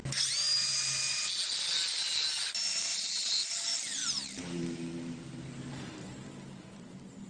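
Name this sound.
angle grinder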